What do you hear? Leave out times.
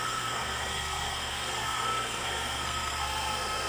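E-flite Blade SR120 micro electric RC helicopter in flight: a continuous high whine from its electric motors and rotors, the pitch wavering slightly as it manoeuvres.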